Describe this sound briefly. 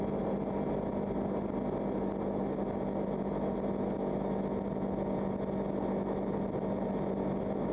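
Kawasaki Ninja 300's parallel-twin engine running steadily at cruising speed, its pitch holding level, with wind noise on the microphone.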